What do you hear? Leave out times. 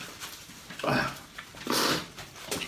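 A man's short, sharp breaths, sniffles and brief pained vocal sounds in a string of separate bursts, a reaction to the burn of Samyang spicy noodles.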